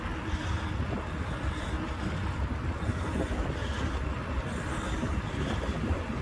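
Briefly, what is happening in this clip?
Riding noise from a bicycle on a tarmac road: wind buffeting the handlebar-mounted phone's microphone over the rumble of the tyres.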